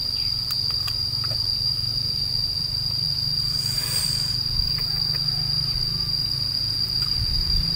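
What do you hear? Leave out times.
Insects trilling, cricket-like, in one steady high-pitched tone without a break, over a low rumble.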